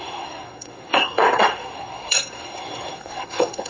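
Wire whisk and glassware clinking against a glass mixing bowl as herbs are stirred into a dressing: several sharp, irregular clinks with a brief ring.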